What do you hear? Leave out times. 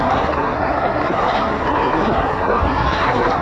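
Shallow river water running over rocks: a steady rushing hiss.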